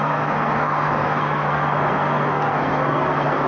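Steady outdoor night background noise, like distant traffic, with a low steady hum that cuts off at the end.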